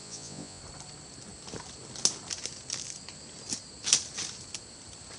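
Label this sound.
rustling leaves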